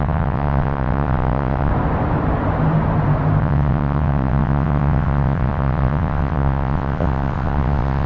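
Steady low rumble of heavy Interstate 5 freeway traffic running beneath the park, with no single vehicle standing out.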